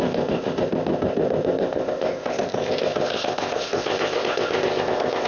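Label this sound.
rubber mallet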